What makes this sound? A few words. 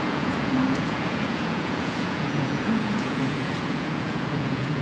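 traffic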